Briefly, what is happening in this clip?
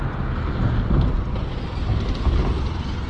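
Road traffic.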